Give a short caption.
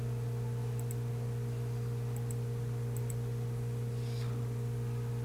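Steady low electrical hum, one constant low tone with fainter higher overtones, with a few faint mouse clicks on top.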